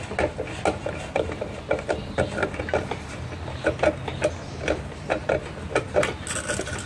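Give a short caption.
Small metal clicks and taps as a ceiling fan's light housing is fitted back on and its screws are turned in with a screwdriver.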